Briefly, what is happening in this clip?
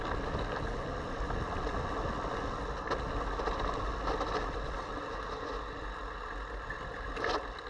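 Wind rushing over an action camera's microphone and mountain bike tyres rolling on a dirt fire road, a steady rumbling noise.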